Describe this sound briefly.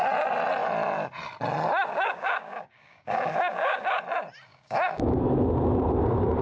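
A dog barking and snarling at its own reflection in a mirror, calls broken by short gaps.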